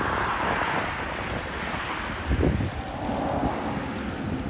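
Single-engine propeller plane flying past overhead, its engine a steady drone, with wind buffeting the microphone in low rumbles, the strongest about halfway through.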